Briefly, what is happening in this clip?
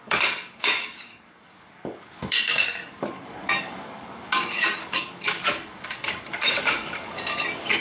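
A 3-pound hammer striking the back of a rusted brake rotor stuck to its hub: sharp metallic clanks that ring. A few scattered blows come early.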